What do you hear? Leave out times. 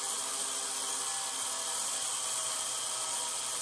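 Electric angle grinder cutting into steel, a steady loud grinding hiss with sparks flying.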